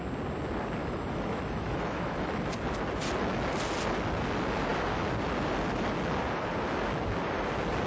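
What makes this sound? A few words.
model airplane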